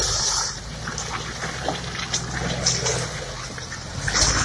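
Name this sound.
car engine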